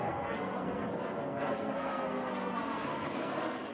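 Bell P-63 Kingcobra fighter's Allison V-12 engine and propeller as it flies past in a display, a steady engine sound whose pitch slides down as it goes by.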